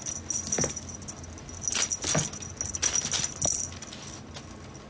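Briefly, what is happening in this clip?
Small bell on a kitten's collar jingling in a series of short bursts as the kitten pounces and swats, with a faint high ringing between the bursts.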